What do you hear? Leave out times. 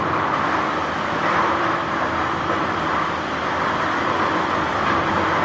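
Plastic film agglomerator running with its rotor spinning, while waste film is fed in on its belt conveyor. It makes a steady, loud mechanical noise with a continuous hum.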